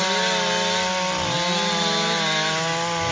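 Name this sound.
chainsaw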